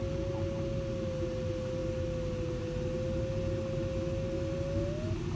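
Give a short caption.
A glider variometer's audio tone over the steady rush of air past the cockpit of a LAK17a sailplane.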